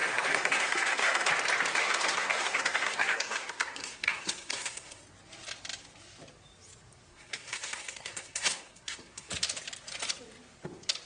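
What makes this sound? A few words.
applause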